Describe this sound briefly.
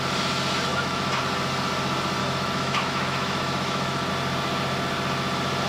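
Fire apparatus diesel engine running steadily, an even low drone with hiss over it.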